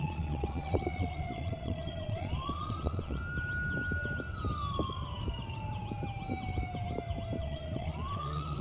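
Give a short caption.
Emergency siren on a slow wail: each cycle rises quickly, holds its top note briefly.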